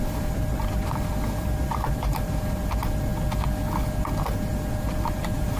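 Computer keyboard being typed on, a dozen or so quick, unevenly spaced key clicks, over a faint steady background tone.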